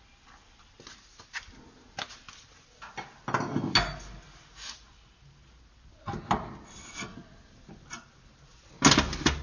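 Metal clunks and scraping as a pillow-block bearing unit is worked off its steel shaft by hand. Scattered light clicks, with three heavier knocks or scrapes, the loudest near the end.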